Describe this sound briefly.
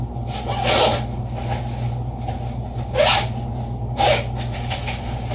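Padded soft gun case being handled as a rifle is slid into it: a few brief scattered rustles and scrapes of the case fabric and one low knock, over a steady low hum.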